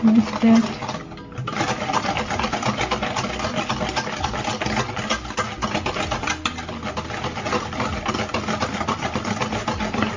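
Wire balloon whisk beating a thick butter, sugar and egg batter in a stainless steel bowl, its wires clicking and scraping against the metal in rapid, even strokes that settle into a steady rhythm about one and a half seconds in.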